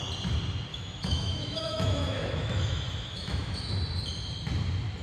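Basketball bouncing and players' footsteps on a hardwood gym floor: a run of dull, uneven thumps about every half second to a second.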